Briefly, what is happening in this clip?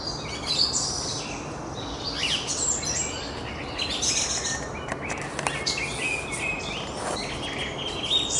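Evening chorus of several songbirds: many short whistled phrases and chirps overlapping without pause, over a faint steady background noise.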